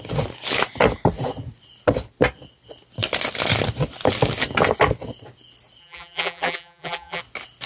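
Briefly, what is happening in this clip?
A deck of tarot cards shuffled by hand: rustling bursts of cards sliding and slapping together.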